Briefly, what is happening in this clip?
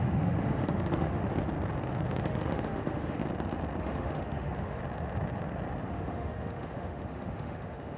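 Saturn V rocket's first-stage F-1 engines at liftoff: a deep, crackling rumble that slowly fades away.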